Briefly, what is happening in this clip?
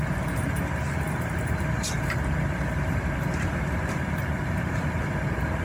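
Steady low mechanical hum, like a motor running, with a few faint clicks as a plastic drink bottle is opened and handled.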